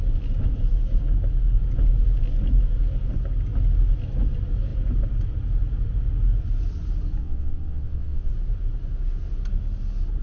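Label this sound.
car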